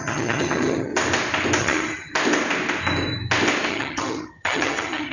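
Chalk on a blackboard, rapid tapping and scratching as rows of short dashes are drawn. It comes in five runs of about a second each, each starting sharply.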